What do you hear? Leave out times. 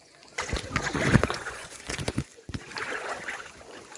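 Sea water splashing and sloshing in irregular surges as someone moves through it while wading or swimming.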